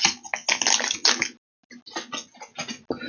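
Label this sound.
card handling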